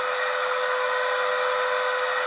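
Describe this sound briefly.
Vacuum cleaner running continuously at constant speed: a steady rushing hiss of air with a steady motor whine over it, thin in the low end and without change.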